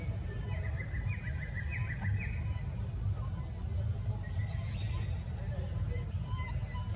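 Forest ambience: a steady, high insect drone, with a bird's high call repeated about every two seconds over a low rumble. About half a second in, a rapid run of short chirps lasts under two seconds.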